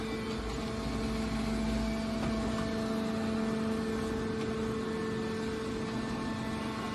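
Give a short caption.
Hydraulic scrap metal baler's power unit running with a steady hum.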